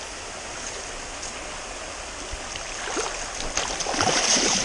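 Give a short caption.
Shallow stream water running.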